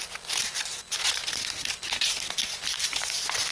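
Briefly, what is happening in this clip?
Paper crinkling and rustling as it is handled and unfolded, in several bursts of crackle separated by short lulls.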